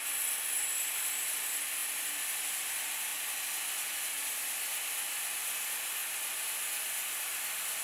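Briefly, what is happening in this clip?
Sawmill band saw running through a teak log: a steady, loud hiss of the blade in the cut.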